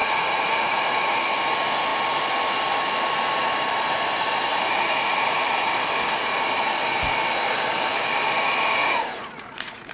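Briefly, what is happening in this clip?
Large heat gun running on its lowest heat and fan setting, used to soften cured resin in a silicone mold so it releases.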